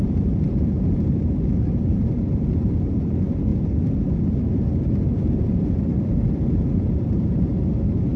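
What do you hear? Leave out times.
Cabin noise inside an Airbus A321 rolling on the ground, heard from a seat over the wing.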